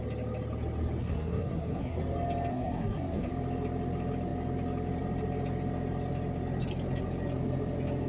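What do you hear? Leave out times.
Wacker Neuson ET20 mini excavator's diesel engine running steadily, heard from inside the cab.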